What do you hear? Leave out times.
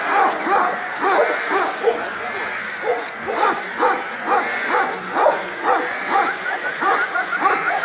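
Several large Šarplaninac shepherd dogs barking repeatedly, their barks overlapping one another.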